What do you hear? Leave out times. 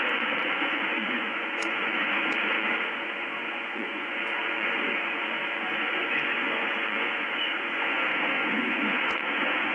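Shortwave AM reception of Africa No.1 on 9580 kHz through a Lowe HF-235 receiver.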